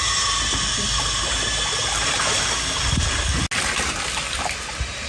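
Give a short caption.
Water running steadily.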